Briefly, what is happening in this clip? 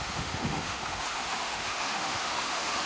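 Small rocky mountain stream rushing over boulders: a steady rush of white water.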